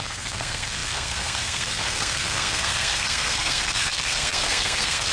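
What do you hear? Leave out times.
A steady high hiss.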